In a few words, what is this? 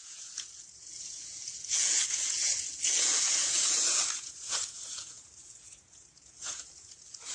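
footsteps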